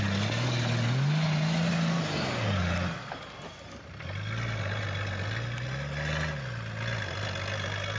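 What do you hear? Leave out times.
Off-road Nissan Patrol 4x4's engine revving up and down over and over under load as it climbs a snowy slope.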